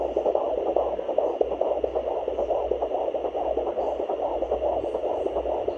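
Fetal heartbeat at 16 weeks picked up by a handheld fetal Doppler monitor: a fast, whooshing pulse at about 140 beats a minute over static hiss. It cuts off abruptly near the end.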